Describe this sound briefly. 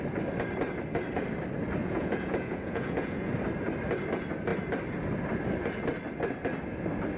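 Covered goods wagons of a long freight train rolling past close by, their steel wheels clattering over the rail joints in a steady rumble. A thin, steady high ringing runs through it.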